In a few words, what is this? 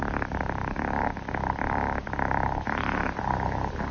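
cat purr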